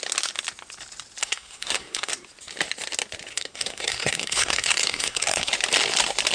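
Brown kraft paper wrapper crinkling and rustling as it is unfolded and pulled open by hand. There are scattered crackles at first, then denser, louder crinkling from about three and a half seconds in.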